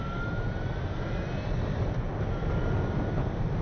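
Yamaha FZ6N inline-four motorcycle engine running under way, with heavy wind rush on the chest-mounted microphone. A faint engine whine rises slightly in pitch as the bike gains speed.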